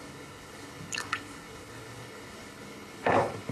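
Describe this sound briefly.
Homemade liqueur being strained through gauze in a plastic funnel into a glass bottle: faint pouring and dripping, broken by a dozen or so short sharp clinks and knocks of glass and kitchenware.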